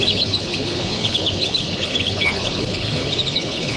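Caged show finches (goldfinches, canaries and their hybrids) chirping, with many short, high notes overlapping and scattered through the whole stretch.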